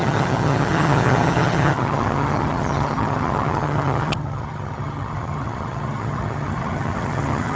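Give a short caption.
Steady electric hum of vintage electric locomotives standing at a station platform, over a low drone and general station noise.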